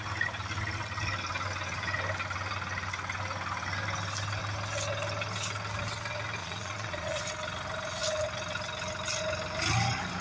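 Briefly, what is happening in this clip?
New Holland tractor's diesel engine running under load while it hauls a loaded trolley over a stubble field.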